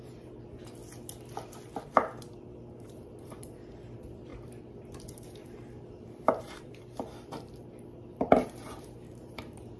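Chef's knife cutting ham steak into cubes on a wooden cutting board: a few separate knocks of the blade on the board with quiet gaps between them, the sharpest about two and a half, six and a half and eight and a half seconds in. A faint steady hum runs underneath.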